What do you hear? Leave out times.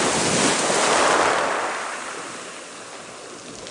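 Choppy sea washing onto a shore.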